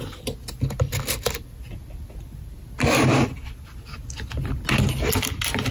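Small plastic clicks and taps: the snap lids of plastic compartment organizers being flipped open and handled, with loose key chips and pins inside. A brief louder rustle about two and a half seconds in, and the clicking grows busier near the end.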